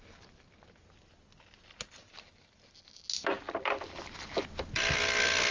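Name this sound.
ultrasonic cleaner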